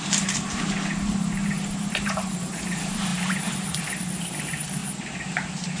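A steady low drone, like a distant engine, throughout, with scattered light clicks and taps of fishing tackle being handled close by.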